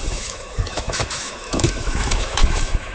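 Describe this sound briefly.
Handling noise of a webcam being picked up and moved among plastic toys on carpet: irregular knocks, bumps and scrapes.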